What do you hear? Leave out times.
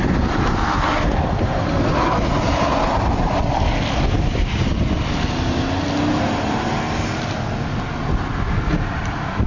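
Gusty wind buffeting the microphone, with cars driving past on the road.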